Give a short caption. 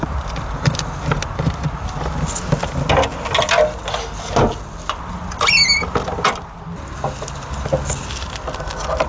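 Handling noises of a portable camping sink being set up.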